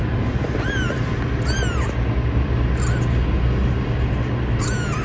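Kitten mewing four times: short, thin, high-pitched mews that rise and then fall in pitch, spaced about one to two seconds apart, over a steady low hum.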